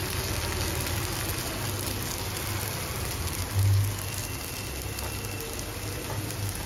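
Oats chilla batter sizzling in hot desi ghee in a nonstick pan while it is spread out with a steel ladle: a steady frying hiss over a low hum, with a brief low thump about three and a half seconds in.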